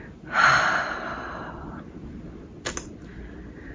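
A woman sighs, one long breath out that fades away, then makes a short mouth click about two and a half seconds in.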